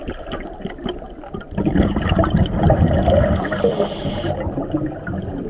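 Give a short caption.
A scuba diver breathing through a regulator underwater.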